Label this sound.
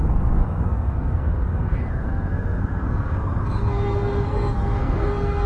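siren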